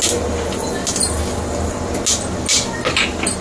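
Whole spices (bay leaves, cloves, cardamom, peppercorns) crackling in hot ghee in an aluminium pot: scattered sharp pops, about seven, at irregular intervals.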